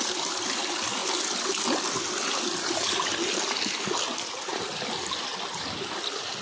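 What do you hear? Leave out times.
Shallow river water running steadily over and along the edge of a low-water crossing slab, a continuous trickling rush.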